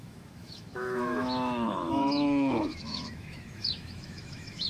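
A cow mooing once: a long call of about two seconds that starts about a second in and grows louder in its second half.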